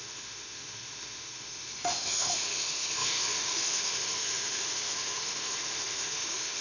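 Hot oil and onions sizzling in a pressure cooker. About one and a half seconds in there is a sharp knock as raw mutton pieces go into the pot, and the sizzling is louder from then on.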